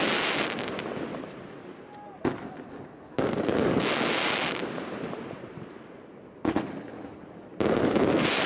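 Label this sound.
fireworks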